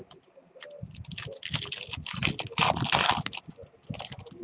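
Foil wrapper of a baseball card pack being torn open and crinkled by hand: a crackly rustle that builds about a second in and is loudest past the middle, with a few light taps of card handling around it.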